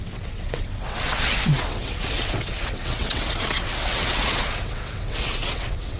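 Rustling and crackling of leafy plants and wild garlic flower stalks being handled and picked, with two sharp snaps about halfway through.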